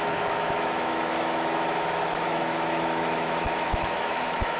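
Light airplane's piston engine running steadily during the takeoff roll, heard from inside the cabin. A few short low thumps come through now and then.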